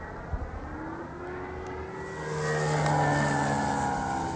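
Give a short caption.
Radio-controlled P-47 Thunderbolt scale model making a low pass.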